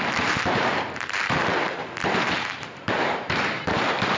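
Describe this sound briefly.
Aerial fireworks going off in quick succession: rapid bangs of bursting shells over a dense crackle.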